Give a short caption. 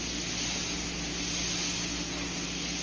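Dust extraction system at a coffee dumping grate running.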